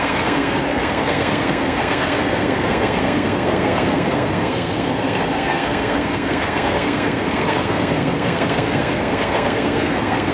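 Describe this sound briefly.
Coal hopper cars of a CSX unit coal train rolling across a steel truss bridge.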